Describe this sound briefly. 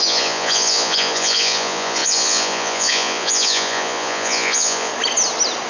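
Smooth-coated otters chirping.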